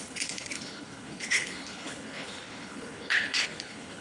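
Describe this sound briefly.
Baking prep sounds: sharp taps and clicks of a spoon, jar and egg against glass mixing bowls, scattered through.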